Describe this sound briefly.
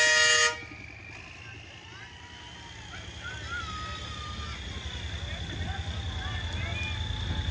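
Military six-wheel cargo truck's engine running with a steady low rumble as it rolls past.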